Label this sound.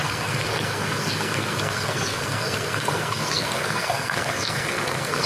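stream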